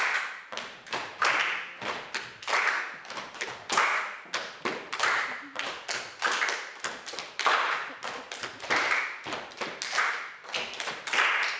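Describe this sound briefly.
A group of people performing body percussion: hand claps, slaps and thumps layered in a steady, repeating rhythm.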